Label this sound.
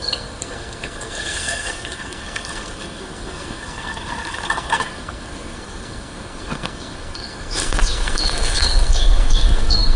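water pouring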